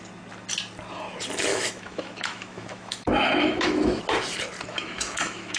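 Chopsticks and utensils clicking against a bowl and pans while eating, with chewing between the clicks and one louder knock about three seconds in.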